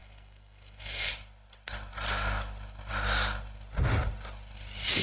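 Rustling and scraping handling noises close to the microphone, with a sharp knock about four seconds in and a louder rustle near the end, over a steady low hum.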